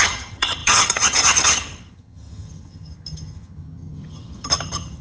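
An abrading stone rubbed in quick back-and-forth strokes along the edge of a heat-treated Flint River chert blade, grinding down a striking platform before the next flake is driven off. The scraping stops about one and a half seconds in and starts again near the end.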